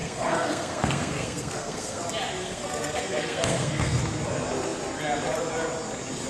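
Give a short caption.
Basketballs bouncing on a hardwood gym floor.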